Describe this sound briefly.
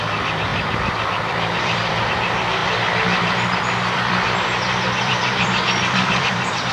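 Steam locomotive approaching with its train: a steady low rumble.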